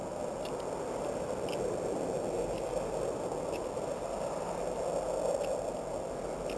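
Steady rushing noise, with a few faint ticks scattered through it.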